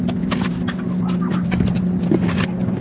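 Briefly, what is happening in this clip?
Scallop half-shells set down one by one on a tray, making scattered light clicks and taps over a steady low hum.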